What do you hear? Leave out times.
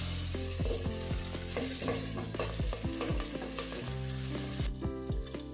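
Turmeric-marinated catfish pieces frying in hot mustard oil in a steel kadai.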